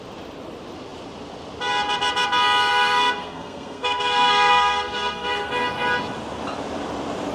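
Vehicle horn honking twice over street traffic: a long blast of about a second and a half, then a longer one of a little over two seconds.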